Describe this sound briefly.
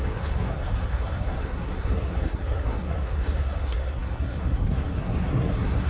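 Diesel semi truck driving.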